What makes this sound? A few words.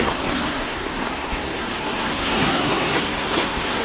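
sea waves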